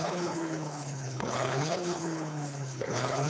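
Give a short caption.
Subaru WRX turbocharged flat-four revved again and again through a side-exit exhaust.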